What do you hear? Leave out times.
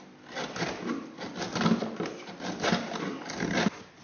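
Hand work with a knife and split spruce-root lashing on a canoe's wooden gunwale.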